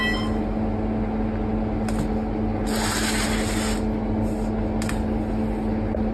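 A steady low hum under light handling noises: a few soft clicks and a brief hiss about three seconds in.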